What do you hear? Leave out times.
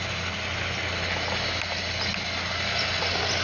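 Battery-powered Thomas TrackMaster toy train motors whirring steadily as the engines run along plastic track.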